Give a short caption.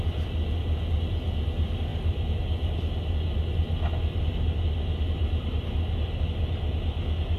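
A motor yacht's inboard engines running slowly, a steady low rumble with a faint hiss over it.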